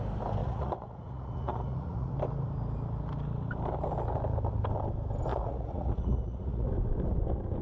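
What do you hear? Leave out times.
Wind rushing over the camera microphone, with road noise, while riding along a street.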